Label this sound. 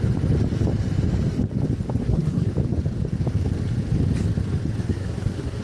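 motorcycle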